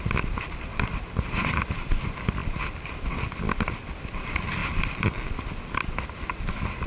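Mountain bike riding along a dirt trail: irregular clicks and rattles of the bike jolting over bumps, over a low, uneven rumble of the tyres on the ground.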